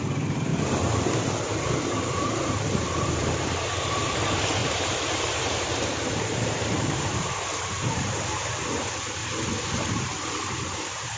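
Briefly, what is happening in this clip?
Motorbike engine running steadily while riding through shallow floodwater, with a constant wash of water splashing and hissing around the wheels.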